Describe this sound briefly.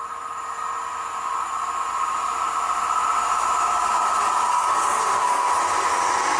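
Class 158 diesel multiple unit approaching and running past.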